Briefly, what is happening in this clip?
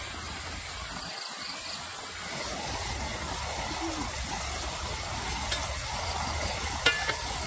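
Whole chicken sizzling in sauce in a wok over a wood fire: a steady frying hiss.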